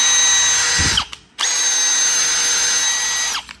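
Milwaukee M12 FUEL hammer drill-driver (3404) running free with no load in two trigger pulls: about a second, then about two seconds, each a steady high motor whine that starts and stops abruptly.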